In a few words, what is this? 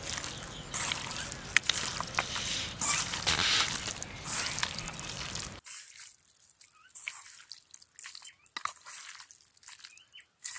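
food mixing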